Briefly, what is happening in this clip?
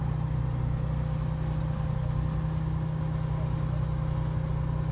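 Armoured military vehicle's engine running close by, its revs rising and falling several times.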